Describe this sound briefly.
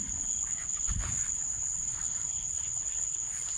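Field insects such as crickets shrilling in one steady, high, unbroken tone. Soft thumps and rustles of footsteps through rice grass come and go beneath it.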